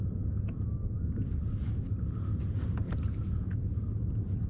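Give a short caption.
Steady low rumble of wind and sea water around a small fishing kayak.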